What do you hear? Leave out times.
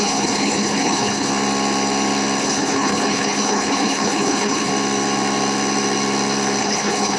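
Thermal barrier coating demonstrator rig running its heating cycle, with the gas burner flames lit and cooling air flowing through the specimens. It makes a steady machine hum of several steady tones over a hiss.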